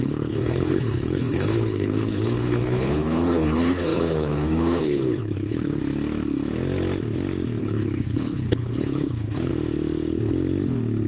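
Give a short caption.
The 140cc YX single-cylinder four-stroke engine of a pit bike being ridden off-road, its revs rising and falling continually.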